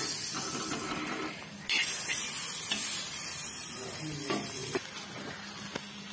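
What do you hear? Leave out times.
Buttered bread toasting on a flat pan, sizzling softly, while a metal spoon taps and scrapes against the pan and bread.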